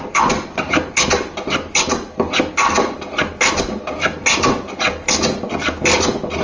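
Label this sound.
hand plane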